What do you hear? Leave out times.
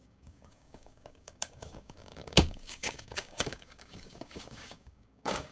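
A sealed cardboard trading-card box being opened by hand: rustling packaging, a paper seal tearing and scattered clicks and knocks of the box.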